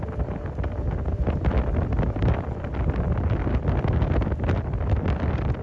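Strong wind buffeting the microphone: a loud, gusting low rumble with crackling spikes throughout.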